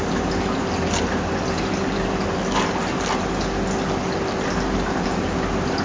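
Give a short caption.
Milk and creamer poured in a thin stream from a glass measuring jug onto ice in a plastic cup, over a steady low hum, with a few light clicks.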